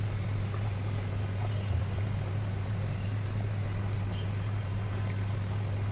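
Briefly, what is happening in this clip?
A large pot of beef trotter curry boiling hard, the liquid bubbling steadily over a constant low hum.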